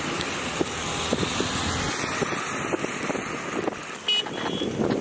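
Road traffic on a snow-covered highway: vehicle engines running and tyres on snow, with a brief high squeak about four and a half seconds in.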